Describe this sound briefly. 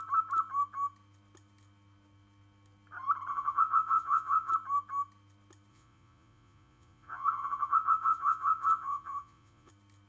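Zebra dove (perkutut) cooing its rolling call.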